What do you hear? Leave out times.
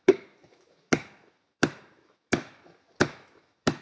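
Repeated blows driving a plastic felling wedge into the cut of a back-leaning Eastern White Cedar stem.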